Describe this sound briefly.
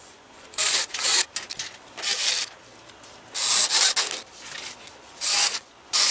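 Handling noise of a space heater being reassembled: irregular clicks, knocks and scraping of its sheet-metal and plastic parts.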